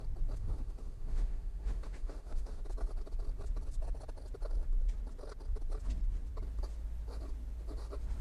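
Extra-fine steel nib of a counterfeit Lamy Dialog 3 fountain pen writing cursive on lined notebook paper: faint, irregular scratching of the pen strokes.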